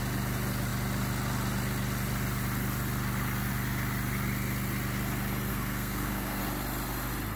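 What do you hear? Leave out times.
Engine-driven pressure washer running steadily under the hiss of its turbo-nozzle water jet as it strips old paint from a garage door.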